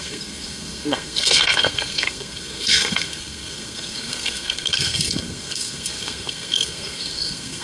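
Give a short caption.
Scattered metallic clinks and scrapes from a chain and a corrugated steel rebar as the rebar is levered out of the ground with a wooden pole.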